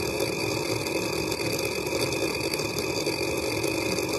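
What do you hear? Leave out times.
Hitachi Travelstar HTS421240H9AT00 2.5-inch 4200 RPM IDE laptop hard drive doing random reads: the head actuator seeks rapidly and without pause, a dense, even chatter over a steady high whine.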